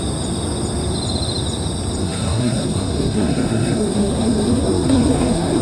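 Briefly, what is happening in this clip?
Insects trilling outdoors: a steady high-pitched tone and pulsing higher trills that come and go, over a low background rumble.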